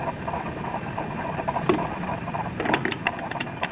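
Ratchet head of a torque wrench clicking as it tightens a lug nut on a steel wheel: a few scattered sharp clicks, bunched together about three seconds in, over a steady background hiss.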